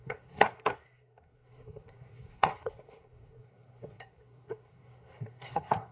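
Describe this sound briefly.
Chef's knife chopping zucchini on a wooden cutting board: irregular runs of sharp knocks as the blade strikes the board, broken by short pauses.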